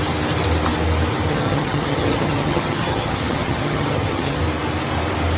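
Batter-coated cauliflower pieces deep-frying in hot oil in a steel kadai: a steady sizzle with light crackling as more pieces are dropped in.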